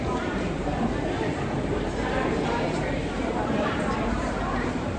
Soundscapes > Indoors
Walla people Dutch intern shopping mall Hoog Catharijne 2026-01 HZA
iPhone 6 stereo recording of walla of Dutch crowd in a large shopping mall (Hoog Catharijne) in Utrecht, the Netherlands.
Dutch, talking, crowd, shop, people, ambience, walla, chatter, voices